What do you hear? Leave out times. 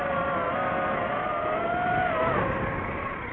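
DJI FPV drone's motors and propellers whining, the pitch rising and falling as the throttle changes.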